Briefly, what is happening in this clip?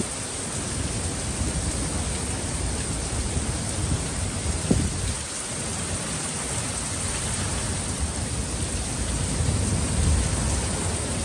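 Heavy rain falling steadily in a gale-force winter rainstorm.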